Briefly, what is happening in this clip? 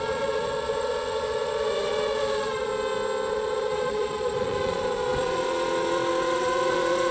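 Quad250 mini quadcopter's brushless motors and propellers whining in flight, several close pitches sounding together.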